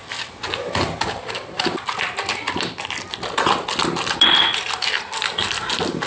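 Stone pestle pounding fermented fish paste with young tamarind in a stone mortar: irregular knocks and dull thuds, with one sharp stone-on-stone clack about four seconds in. The pounding stops about a second before the end.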